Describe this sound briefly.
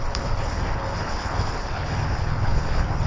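Jet airliner taking off, heard as a steady low rumble.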